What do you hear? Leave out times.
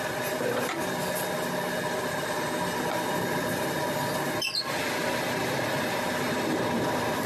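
Metal lathe running with a large four-jaw chuck spinning a truck axle shaft, set against a wire pointer to check how true it runs: a steady machine hum of several tones.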